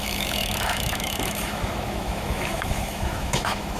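BMX bike tyres rolling on concrete, with a few faint clicks and a steady low hum underneath.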